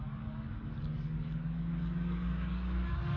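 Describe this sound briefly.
An engine running steadily at low revs.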